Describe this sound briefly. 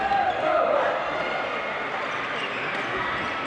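Shouted voices echoing in a large sports hall, rising and falling in short calls, with scattered sharp clicks and smacks throughout.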